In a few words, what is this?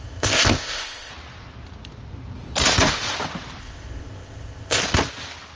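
air rifle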